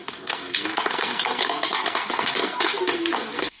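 A group of people applauding, many hands clapping irregularly, with faint voices underneath; the clapping stops abruptly near the end.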